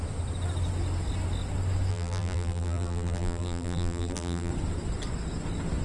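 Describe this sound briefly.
Outdoor background noise.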